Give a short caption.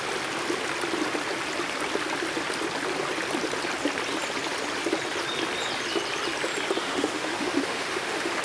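A shallow creek running and splashing over rock ledges in small cascades, a steady rush of water.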